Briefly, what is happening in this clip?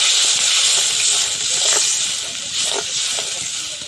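Spiced onion-tomato masala sizzling in hot oil in a kadai while a metal spatula stirs it.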